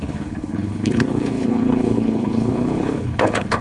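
A motor vehicle engine running nearby, swelling over about two seconds and then fading, as a vehicle passes or pulls through the car park. Near the end come a few sharp clacks, like folding metal furniture being handled.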